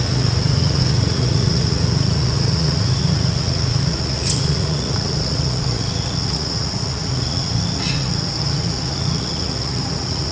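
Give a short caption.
Steady high drone of insects.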